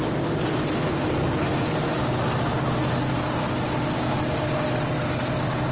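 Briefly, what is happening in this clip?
Several diesel-electric freight locomotives approaching and passing, their engines running with a steady low drone.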